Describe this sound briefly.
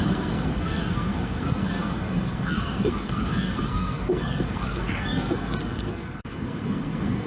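Class 156 Sprinter diesel multiple unit moving off.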